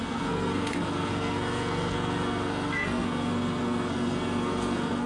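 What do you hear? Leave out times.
A few sharp knocks and clatters.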